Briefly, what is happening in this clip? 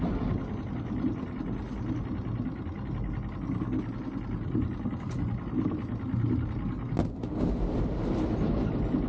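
Boat's outboard motor running steadily at low speed.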